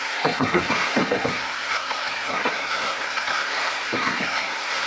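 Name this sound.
machine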